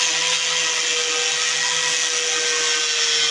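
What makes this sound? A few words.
angle grinder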